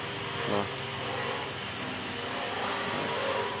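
Steady machinery hum with an even rushing noise underneath, with no breaks or strikes, as from workshop machines running.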